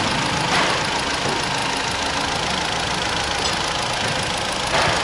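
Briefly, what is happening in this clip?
Opel Astra G petrol engine, converted to run on petrol and LPG, idling steadily, heard close up in the open engine bay.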